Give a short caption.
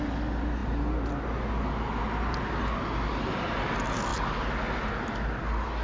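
Small FPV cinewhoop drone (GEPRC CineLog 35) with its motors whining and wavering in pitch as it flies.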